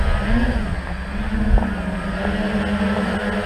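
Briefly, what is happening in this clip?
Tricopter's electric motors and propellers running as it hovers low: a steady hum whose pitch wavers a little with the throttle.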